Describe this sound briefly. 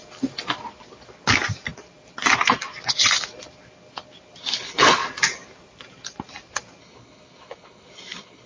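Scattered light clicks and short rustles of trading cards and clear plastic card holders being handled on a table.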